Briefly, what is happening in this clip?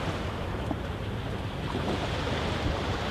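Seaside ambience.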